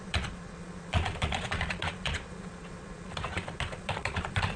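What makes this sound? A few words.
computer keyboard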